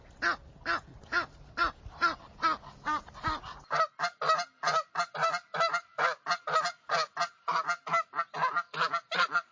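Geese honking repeatedly in short, evenly spaced calls. About three and a half seconds in, a low background rumble drops out and the honks come quicker, at about three a second.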